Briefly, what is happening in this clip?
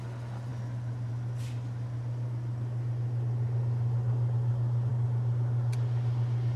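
The 1931 Frigidaire W-5 refrigerator's condensing unit (electric motor and flywheel compressor) running quietly with a steady low hum, just started after being charged with refrigerant.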